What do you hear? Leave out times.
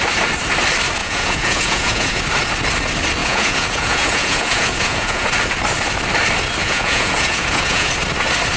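Pakistan Railways passenger coach running at speed, a steady loud rumble of wheels on the rails and rushing air heard from the open coach door.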